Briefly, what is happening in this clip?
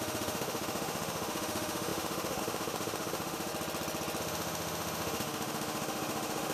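1961 Original Cub Cadet's single-cylinder Kohler engine running steadily just after a cold start.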